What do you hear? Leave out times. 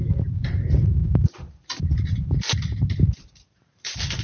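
Low rumbling noise on the camera microphone as it is carried around, with scattered clicks and crunches of footsteps on broken glass and debris. A few quiet voices are heard.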